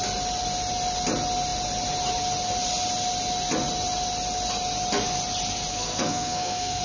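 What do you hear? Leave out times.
Nylon (PA) pipe extrusion line running.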